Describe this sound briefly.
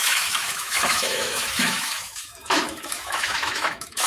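Coarse salt crystals grinding as hands scrub a murrel (snakehead) fish's skin against an aluminium basin, in rapid repeated rubbing strokes that come and go in waves, a scouring that strips the slime from the skin.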